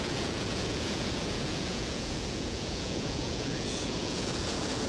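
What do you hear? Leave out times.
Ocean surf breaking and washing up the beach, with wind buffeting the microphone.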